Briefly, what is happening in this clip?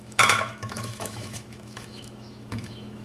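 An old enamelled metal platter clatters as it is set down on the countertop.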